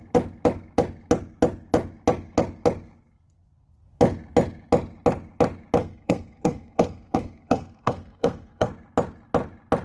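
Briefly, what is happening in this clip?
Claw hammer striking a steel bolt to drive it into a drilled hole in a brick wall.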